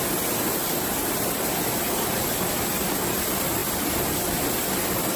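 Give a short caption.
Steady, unbroken din of punch presses running, their dies stamping hollow plug pins.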